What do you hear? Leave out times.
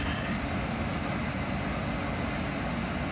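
Steady room hum.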